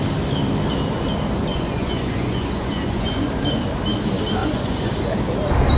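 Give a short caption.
Outdoor ambience with small birds chirping over a steady hiss.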